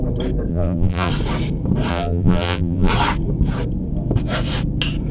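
Metal spoon scraping and scooping food on a paper plate: a series of soft scrapes with a few light clicks.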